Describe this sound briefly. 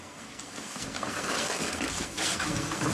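Ball python hissing as it breathes out while swallowing a mouse.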